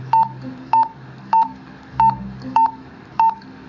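Motorola RMU2080D two-way radio giving a short keypad beep at each press of its B button: six beeps about 0.6 s apart, each press stepping the channel's code value up by one in programming mode.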